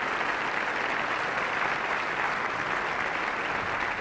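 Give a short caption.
Large concert-hall audience applauding.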